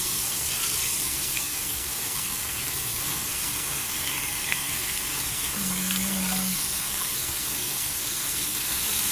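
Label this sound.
water tap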